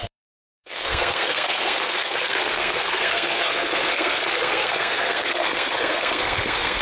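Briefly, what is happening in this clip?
Shallow creek running over rocks: a steady rush of water.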